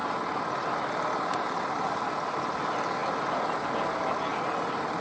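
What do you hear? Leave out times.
Small engine of a walk-behind pitch machine running steadily, heard from a distance.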